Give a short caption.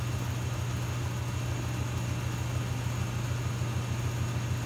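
A machine running steadily: a low, even drone with a fast pulse, and a faint hiss above it.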